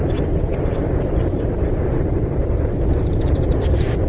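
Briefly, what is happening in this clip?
Steady low rumbling outdoor noise.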